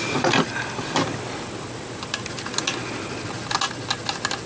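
Irregular light clicks and taps of small plastic parts and a tiny flathead screwdriver being handled while the motor wires are secured in the screw terminal block of an e-spinner's plastic housing. A few sharper clicks come about half a second in and near four seconds in.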